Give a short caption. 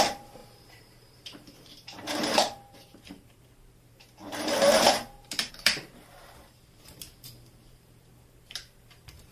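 Singer 457 Stylist zigzag sewing machine stitching in separate runs: a short burst.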